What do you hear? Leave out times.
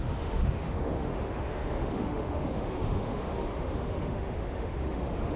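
Small surf waves breaking and washing ashore, with wind buffeting the microphone in a steady low rumble.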